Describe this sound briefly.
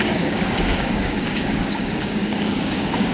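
Floodwater sloshing and splashing around vehicle wheels as they move through a flooded street.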